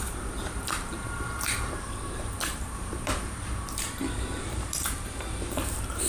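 Wet lip smacks and sucking as a person licks spicy sauce off her fingers: a series of sharp separate smacks, roughly one a second.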